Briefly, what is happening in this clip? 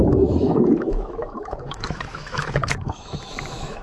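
Muffled underwater sound of a camera just below the surface of a spring.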